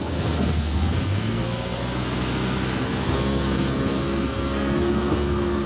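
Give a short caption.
Small speedboat's engine running steadily under way, with water rushing past the hull and wind on the microphone.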